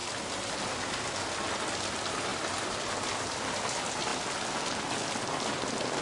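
Steady rain falling on an umbrella held overhead, with many close drops ticking on the canopy.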